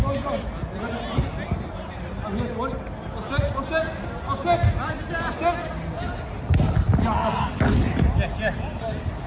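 Players' voices calling across a five-a-side football pitch, with a few sharp thuds of the football being struck late on, the loudest just after seven and a half seconds in.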